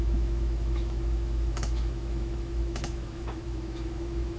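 About five soft, irregularly spaced computer clicks over a steady low electrical hum with a faint steady tone.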